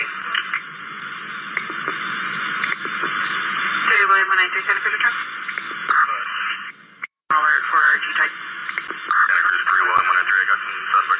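Police dispatch radio traffic: a hissy, narrow-band radio channel with stretches of garbled, unintelligible speech. The audio drops out completely for an instant about seven seconds in.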